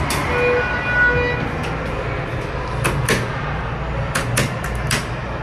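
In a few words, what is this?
elevator chime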